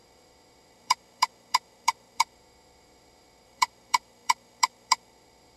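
Video slot machine's reel-stop sound: five short ticks about a third of a second apart as the five reels land one after another. After a pause of about a second and a half, five more ticks follow as the next spin's reels stop.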